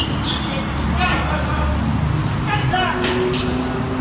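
Basketball bouncing on a hard outdoor court during a pickup game, with players' voices calling out over the play.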